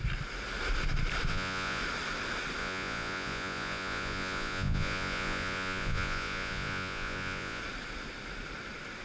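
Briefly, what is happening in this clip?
Rushing whitewater of a river weir heard from a kayak.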